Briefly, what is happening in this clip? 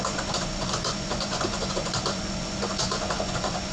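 Typing on a computer keyboard.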